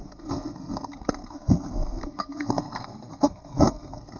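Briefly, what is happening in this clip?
Muffled water sloshing with irregular knocks as an Entlebucher Sennenhund paddles, heard underwater through a sealed camera housing.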